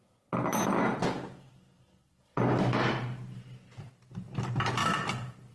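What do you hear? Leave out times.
Hammer strikes on the housing of a T5 manual transmission, knocking it loose.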